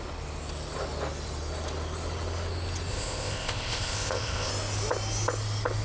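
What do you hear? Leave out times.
Electric 4WD mini RC cars (M-chassis) racing: a steady mix of faint high motor whine and running noise over a low steady hum, with about a dozen sharp clacks scattered through.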